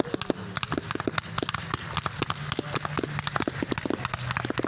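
A fireworks barrage: many shells launching from mortar tubes and bursting overhead in a dense, uneven run of sharp bangs and pops, several each second.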